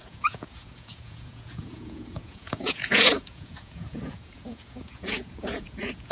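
Six-week-old Shetland sheepdog puppies play-fighting, giving short yips and squeaks, the loudest about three seconds in.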